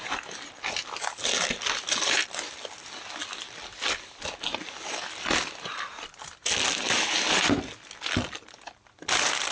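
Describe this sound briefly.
Plastic wrapping crinkling and a nylon softbox carry bag rustling as they are handled, with a folded parabolic softbox being pulled out of the bag. The noise is irregular.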